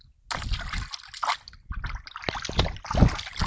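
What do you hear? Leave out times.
Shallow muddy water splashing and sloshing in irregular bursts as a large fish is wrestled by hand and pushed toward a plastic bucket, with brief gaps between the bursts.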